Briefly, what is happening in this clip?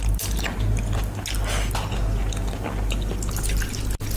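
A person eating close to the microphone: chewing.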